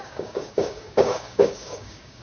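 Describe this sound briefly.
Marker pen writing on a whiteboard: a run of short, irregular strokes and taps as the pen moves.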